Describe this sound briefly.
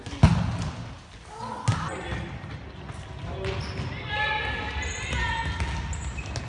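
Futsal ball being kicked and struck on an indoor court, giving sharp knocks.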